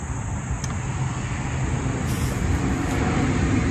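Low, steady background rumble of room noise with a faint click about a second in.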